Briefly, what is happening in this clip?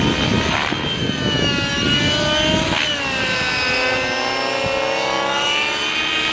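Radio-controlled model helicopter in flight: a steady high whine of motor and rotors made of several tones, its pitch sliding down and back up as it manoeuvres.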